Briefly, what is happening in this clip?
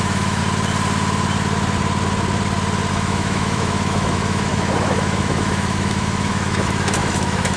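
Tractor engine running steadily while the tractor drives along, with a thin steady whine over the engine's low drone.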